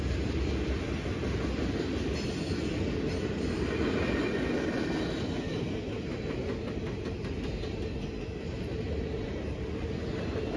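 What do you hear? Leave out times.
Freight cars (tank cars and covered hoppers) rolling past close by: a steady, loud rumble and rattle of steel wheels on the rails.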